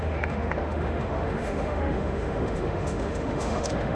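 Ballpark crowd ambience: a steady murmur of spectators talking in the stands, with a few short sharp clicks near the end.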